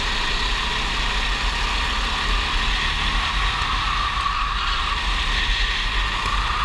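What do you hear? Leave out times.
Racing kart engine running at speed on a lap, its pitch rising and falling through the corners, over a heavy, steady low rumble on the onboard microphone.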